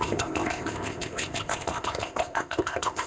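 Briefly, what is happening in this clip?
Raw eggs being beaten with a metal fork in a ceramic bowl.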